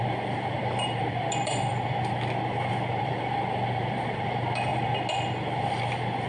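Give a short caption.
A spoon clicking against a mug several times as custard powder is spooned into cold milk, over a steady low hum.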